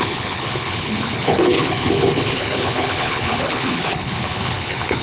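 Batter-coated cauliflower florets sizzling steadily as they deep-fry in hot oil in a pan. A few light clicks of a metal slotted spoon against the pan and a steel bowl come through it.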